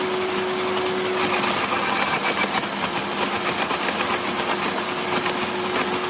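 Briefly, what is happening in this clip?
Parkside PWH 2800 B2 electric roller shredder running with a steady motor whine.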